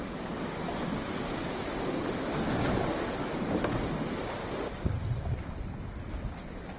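Rushing whitewater of a creek rapid heard from a kayak running it, with wind and water buffeting the microphone, most unevenly in the last couple of seconds.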